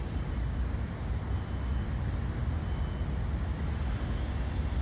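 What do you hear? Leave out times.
Steady low outdoor background rumble with no distinct event.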